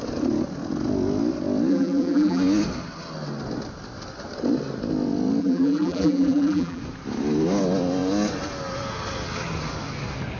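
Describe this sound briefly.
KTM 300 EXC TPI two-stroke enduro engine with an FMF exhaust, revving up and down over and over as it is ridden hard. The throttle shuts off briefly several times between bursts of acceleration.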